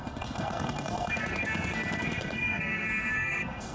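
Paintball markers firing in rapid streams, more than ten shots a second, for about two seconds. Partway through, a steady high-pitched horn tone starts and holds for about two seconds, typical of the signal that ends a point.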